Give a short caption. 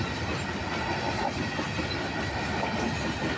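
Freight train of hopper wagons rolling past close by: a steady, loud noise of steel wheels running on the rails, with a thin high ringing tone running underneath.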